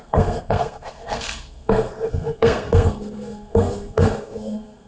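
Chalk writing on a chalkboard: a string of short, sharp taps and scrapes at irregular intervals as letters are drawn.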